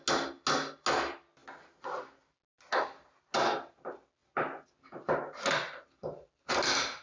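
Hammer striking a steel pin in an antique paper punch, a quick run of ringing metal taps about three a second. After a pause, pliers grip and work the punch's spring axle pin loose, with irregular metal clicks and scrapes, one longer scrape near the end.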